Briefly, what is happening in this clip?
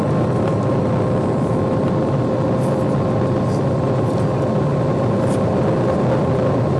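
Jet airliner landing, heard from inside the cabin: loud, steady engine and air noise with a steady whine.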